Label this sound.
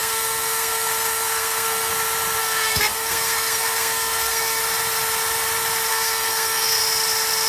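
rotary tool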